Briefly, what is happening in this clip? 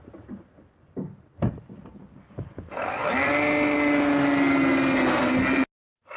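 Light clicks and taps of small wooden pieces being handled.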